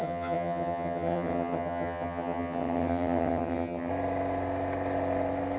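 Lada Niva engine running steadily under throttle while the car labours in deep mud ruts on a slope. Its pitch swells briefly about one and a half to two and a half seconds in, then settles into a steady, slightly higher note.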